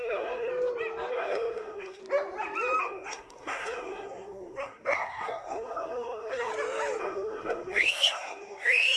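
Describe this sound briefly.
Wolves howling in chorus.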